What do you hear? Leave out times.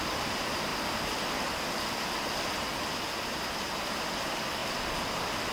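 Heavy rain pouring steadily onto a garden path and plants during a thunderstorm, an even, unbroken rush of rain noise.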